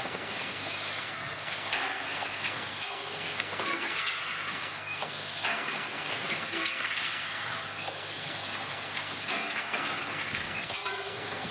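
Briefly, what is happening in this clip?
Automated cap-and-insert assembly machine running.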